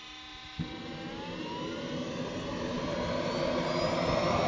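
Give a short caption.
JetCat 120 model gas turbine on an RC glider starting up. A rising whine comes first.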